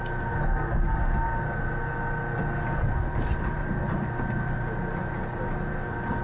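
Rubber-tyred people-mover train moving slowly, heard from inside the driver's cab: a steady low rumble with a constant electrical hum and whine, and a few heavier bumps about half a second in.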